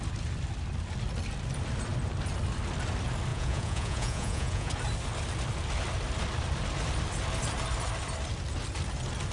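Earthquake shaking in an underground parking garage: a continuous low rumble under dense rattling and clicking from parked cars and garage fittings being shaken.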